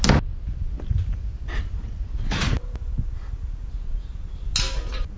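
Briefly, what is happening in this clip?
Knocks and rubbing from a hand-held GoPro camera being handled.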